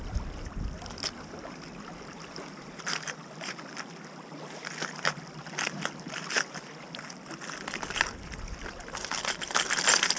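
Lures and their hooks clicking and rattling in a clear plastic tackle box as they are sorted by hand, in scattered clicks that crowd together near the end, over the steady rush of a shallow river.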